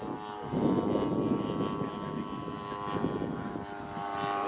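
Radio-controlled Grumman F6F Hellcat model airplane flying overhead, its engine and propeller running at a steady pitch and growing louder towards the end.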